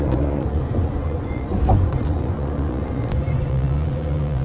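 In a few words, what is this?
van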